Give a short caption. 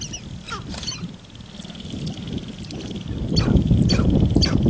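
Sharp-tailed grouse giving short, clucking, quack-like calls in a scattered series.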